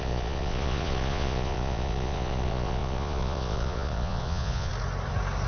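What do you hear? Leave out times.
An engine running steadily at a constant speed, a low even hum with no revving.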